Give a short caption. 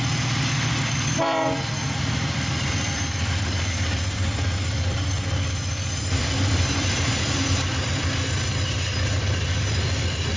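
Diesel-electric locomotives of a heavy freight train running steadily under power, a loud continuous low drone, with faint high wheel noise from the cars on the curve.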